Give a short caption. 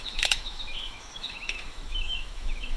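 A few sharp clicks and knocks from handling a tape measure against the metal roof rack, over a steady low outdoor rumble.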